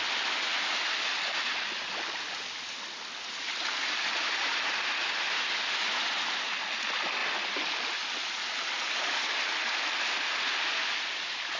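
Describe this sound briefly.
Baltic Sea waves breaking and washing onto a beach.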